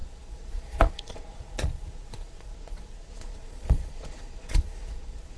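Stiff chromium Panini Prizm football cards handled in a stack and moved one by one from front to back: four sharp clicks with a few fainter ticks between them as the cards snap and slide against each other.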